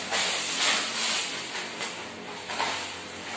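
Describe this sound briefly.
Clear plastic packaging bag crinkling and rustling as it is handled and opened, in irregular bursts.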